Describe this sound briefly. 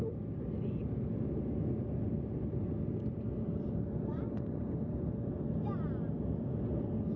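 Steady drone of an airliner cabin in flight: engine and airflow noise with a constant hum.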